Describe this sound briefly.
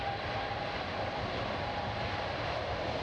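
Jet airliner engines spooling up.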